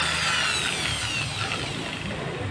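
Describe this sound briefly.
Handheld electric drill running with a small bit boring into a carved wooden slingshot frame. It runs steadily.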